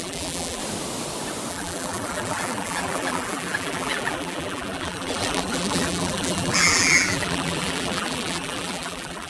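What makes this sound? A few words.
sea waves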